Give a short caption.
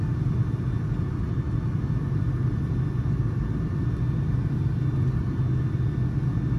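Steady cabin drone of a Boeing 757-200 in flight: a loud, even rumble of engine and airflow noise with a faint steady whine from the engines.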